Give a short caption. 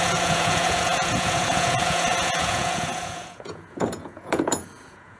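An angle grinder with a cut-off disc cuts through a steel knife blank.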